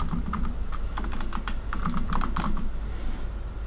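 Typing on a computer keyboard: a quick, irregular run of keystrokes entering a short command.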